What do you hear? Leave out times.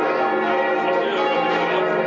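Church bells ringing together in a continuous peal, many bell tones overlapping with strikes following close on one another at a steady level.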